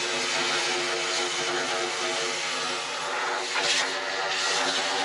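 Oxy-fuel cutting torch hissing as it cuts through the steel spindle of a trailer axle, over a steady engine drone, with a brief swell in the hiss about three and a half seconds in.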